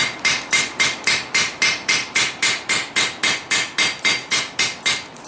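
Rounding hammer striking a red-hot steel claymore blade on an anvil in a fast, even rhythm of about four to five blows a second, each blow with a short metallic ring. The smith is forging the edge bevel, beveling top and bottom at once.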